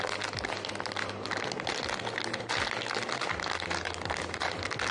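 Clear plastic packaging bag crinkling and crackling as it is handled and turned over in the hands, a dense run of irregular small crackles.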